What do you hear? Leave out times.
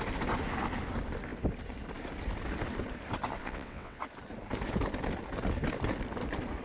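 Mountain bike riding down a dirt forest trail: tyres rumbling over dirt and roots, with frequent clattering knocks from the bike and wind buffeting the microphone.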